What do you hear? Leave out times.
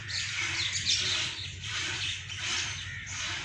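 Mynas chattering.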